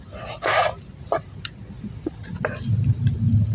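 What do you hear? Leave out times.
Kitchen knife slicing through tomatoes and meeting a wooden cutting board.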